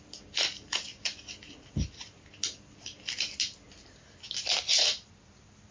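A small cardboard box and its packaging handled and opened by hand: a series of short scrapes and rustles of card, the loudest about four and a half seconds in, with a soft low bump around one and a half seconds in.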